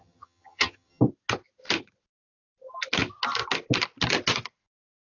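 A series of sharp knocks or taps: four spaced strikes, then a quick run of about eight more near the end.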